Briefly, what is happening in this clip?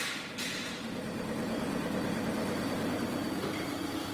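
Roll-forming machine running as flat steel strip is fed through its rollers and shaped into a rim profile: a steady mechanical clatter over a low hum.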